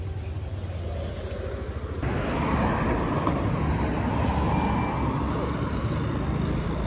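Street traffic noise: a steady low rumble of passing road vehicles, stepping up louder about two seconds in, with a car passing close soon after.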